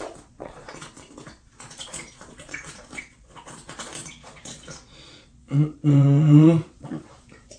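Gulping and swallowing as drinks are downed from a wine glass and a bottle, with many small wet clicks. About six seconds in comes one low, steady voiced sound held for about a second.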